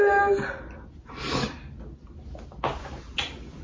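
A woman's high-pitched, drawn-out vocal sound without words fades out within the first second. A soft breath follows, then two sharp clicks about half a second apart.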